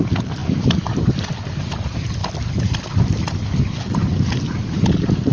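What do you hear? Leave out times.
Horse walking through shallow floodwater, its hooves splashing in short, repeated sloshes.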